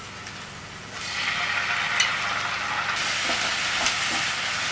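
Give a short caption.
Onions and ground beef sizzling as they fry in a nonstick frying pan, stirred with a wooden spatula that knocks against the pan now and then.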